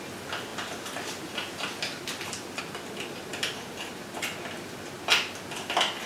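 Table knife stirring a cleansing-powder paste in a small cup, giving faint, irregular clicks and scrapes against the cup, with one louder click just before five and a half seconds in.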